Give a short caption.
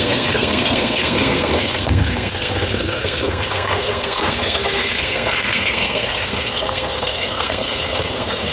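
Water gushing steadily into the tub of an LG top-load automatic washing machine during its fill stage before the wash starts, with a few short knocks.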